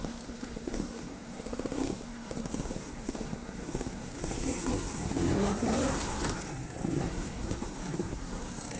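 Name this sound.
motorcycle engine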